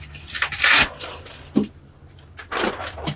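A few short, rough tearing and crunching noises from hands at work, the loudest about half a second in, with shorter ones about a second and two seconds later.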